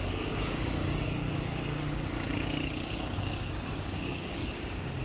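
Steady road traffic noise with a low vehicle rumble, fading away near the end.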